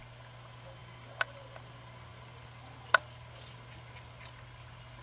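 Ring-tailed lemur eating a piece of fruit: two sharp clicks, about one and a half seconds in and a louder one about three seconds in, with a few faint ticks between, over a steady low hum.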